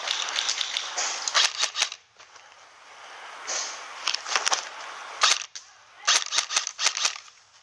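Airsoft gunfire: sharp cracking shots in short groups, several shots at a time, spread through with quieter pauses between.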